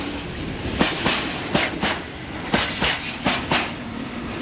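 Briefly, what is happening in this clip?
Electroputere LDE 2100 (class 060-DA) diesel-electric locomotive with a Sulzer engine, hauling a freight train.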